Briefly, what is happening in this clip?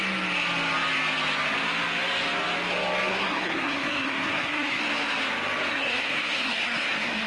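Racing car engines running hard as several cars accelerate and pass, the pitch rising and falling over and over.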